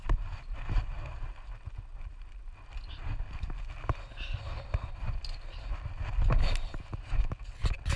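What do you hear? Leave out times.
Irregular clatter of knocks, scrapes and rustling from people and gear moving about.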